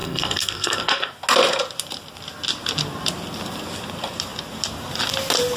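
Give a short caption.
White decorative pebbles being placed by hand on potting soil: irregular clicks of stone on stone, with crunching and rustling, in uneven bursts and short pauses.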